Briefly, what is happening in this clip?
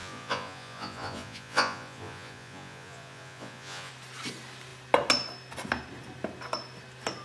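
Scattered light metallic clinks and knocks as a metal speed square and chrome-plated tubes are handled on a workbench.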